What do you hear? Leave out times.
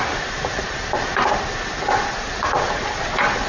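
Wooden spoon stirring melting chocolate and butter in a small saucepan, knocking against the pan's sides and bottom in scattered, irregular light clicks.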